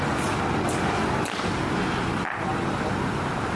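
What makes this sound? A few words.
marching boots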